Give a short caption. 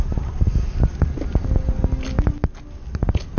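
Low rumble and irregular knocks and rattles picked up by a camera mounted on an electric bike's handlebars as the bike is handled and moved.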